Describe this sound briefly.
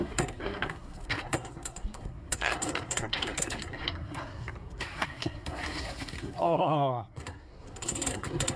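Anchor chain being hauled up by hand over the bow and piled onto a fibreglass deck, its links clanking and rattling continuously.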